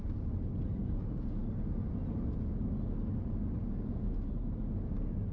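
Steady low rumble of an Airbus A330-200 airliner heard inside the cabin, engine and airflow noise at an even level.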